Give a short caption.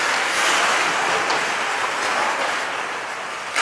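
Ice hockey practice: a steady scraping hiss of skate blades on ice, broken by about seven sharp cracks of sticks and pucks striking.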